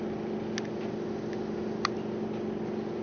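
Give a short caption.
Home-built tornado vortex machine running, its fans giving a steady electric motor hum.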